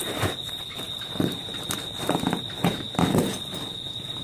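Padded cordura rifle bag being handled and turned over on a floor: fabric rustling with a handful of short knocks and thumps, the loudest a little after three seconds.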